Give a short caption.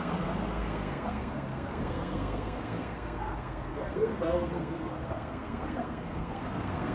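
Street traffic: cars and double-decker buses running along a town-centre street, a steady engine hum under the general road noise.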